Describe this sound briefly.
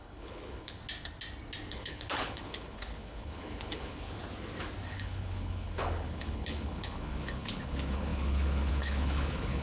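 Light metallic clinks and taps, as of small metal parts being handled.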